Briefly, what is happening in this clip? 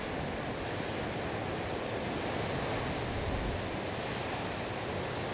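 Rough sea breaking on the shore with wind.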